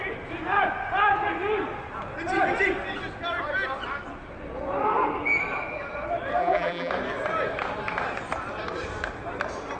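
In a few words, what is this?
voices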